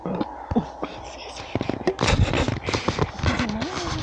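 Rustling and crackling of brush and camera handling noise as someone pushes through bankside vegetation. A dense run of sharp crackles and knocks starts about halfway through, the loudest just after it begins.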